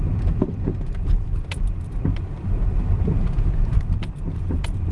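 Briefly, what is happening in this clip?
Car driving slowly along a dirt track, heard from inside the cabin: a steady low rumble of engine and tyres, with frequent small rattles and clicks as it goes over the uneven surface.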